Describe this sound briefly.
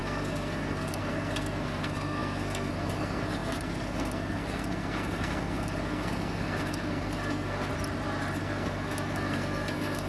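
A tractor engine running steadily while pulling a rolling-bar side-delivery hay rake, the rake's reel, bars and spring teeth rattling with many quick, irregular ticks.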